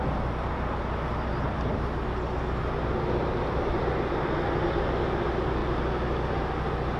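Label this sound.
motorway traffic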